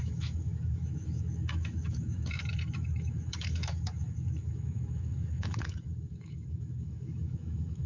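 A steady low rumble runs under a scatter of sharp clicks and rustles, the loudest about five and a half seconds in, as a freshly caught tilapia is handled and unhooked.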